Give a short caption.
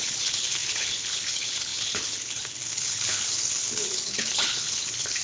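Ghee melting and sizzling in a hot metal pot, a steady hiss of frying fat. A spoon stirring it knocks against the pot a few times.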